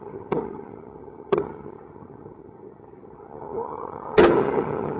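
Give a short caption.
Aerial fireworks shells bursting.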